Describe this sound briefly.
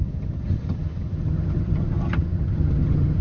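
1994 Dodge Ram 1500 pickup's engine and road noise heard inside the cab.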